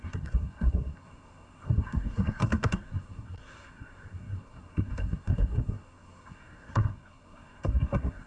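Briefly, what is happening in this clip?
Typing on a computer keyboard: keystrokes in short, irregular bursts with pauses between words, each stroke a click with a low thud under it.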